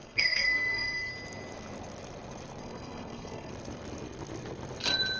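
Bicycle bell rung twice: a quick double ring about half a second in, then a single lower-pitched ring near the end, each left to ring out and fade.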